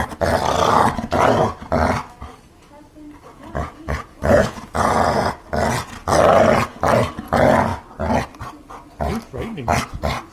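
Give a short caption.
A dog play-growling in rapid, repeated bursts while tugging on a toy.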